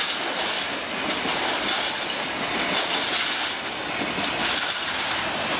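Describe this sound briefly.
Freight train cars rolling past close by: a steady rumble and rattle of steel wheels on rail, with the clickety-clack of wheels over rail joints.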